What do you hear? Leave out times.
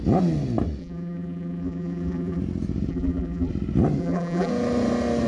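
Sportbike engines at a drag strip. First a bike's engine is heard far down the track, its pitch dropping as it fades and slows. After a sudden cut, a sportbike engine is held at high revs for a burnout, blips through several quick revs.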